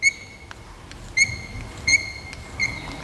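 Chalk squeaking on a blackboard as a number is written: about five short, high squeaks at the same pitch, one with each stroke of the digits.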